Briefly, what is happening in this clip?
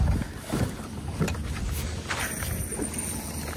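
Handling noise on a small fishing boat.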